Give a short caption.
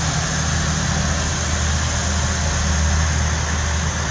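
A steady low mechanical hum, like a motor or engine running without change.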